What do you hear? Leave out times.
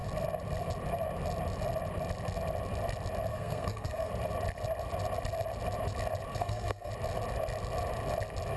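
A bicycle being ridden along a paved path, heard from a camera mounted on the rider: a steady noise of tyres and rushing air with a low rumble and a constant mid-pitched hum.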